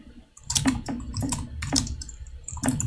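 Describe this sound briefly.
Typing on a computer keyboard.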